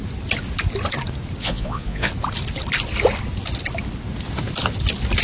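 Water lapping and trickling against the hull of a small boat, with scattered light clicks throughout and a louder knock near the end.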